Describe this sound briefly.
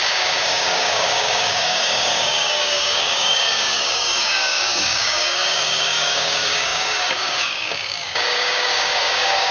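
Circular saw cutting stair-stringer notches into a 2x12 board, running continuously with its pitch sagging and recovering as the blade takes load.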